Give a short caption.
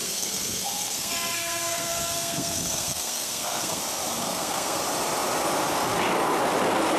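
Keihan 8000 series electric train passing through a station at speed.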